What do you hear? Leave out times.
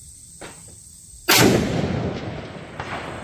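A single .25-06 rifle shot.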